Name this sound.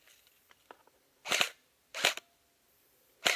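airsoft gun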